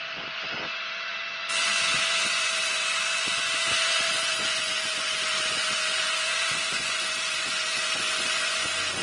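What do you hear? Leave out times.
Handheld electric angle grinder running at a steady high whine. Its abrasive disc grinds and polishes rust off a steel motorcycle side stand, rasping and scratching each time it meets the metal.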